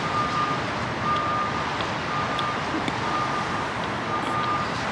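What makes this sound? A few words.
backup alarm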